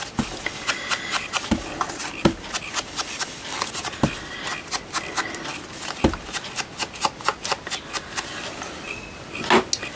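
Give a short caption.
Ink blending tool dabbed and rubbed along the edges of a card tag and loaded from an ink pad, a quick, irregular run of faint soft taps and scuffs.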